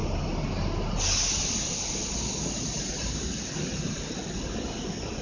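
Compressed air hissing suddenly from a stationary Kintetsu limited express train about a second in, then slowly fading, over the train's steady low hum.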